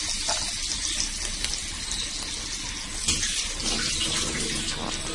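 Water sizzling and bubbling in a hot frying pan around thinly sliced potatoes: a steady hiss with a few faint crackles.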